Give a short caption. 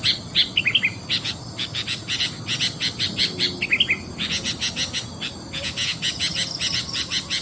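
Sooty-headed bulbul (kutilang) chattering in the fast 'cengkram' style: dense trains of sharp rapid chirps, broken now and then by short whistled notes.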